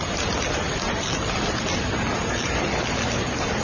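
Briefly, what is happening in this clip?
Irregular scraping and rustling of clothing and gear against a chest-worn body camera, with footsteps, as the wearer walks, over a steady outdoor background hiss.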